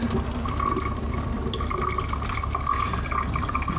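Hot cooking water trickling and dripping from a bowl of boiled gnocchi through a coffee cup used as a strainer, into a stainless-steel sink. The trickle runs steadily with small irregular drips.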